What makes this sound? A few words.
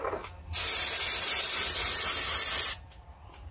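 aerosol spray can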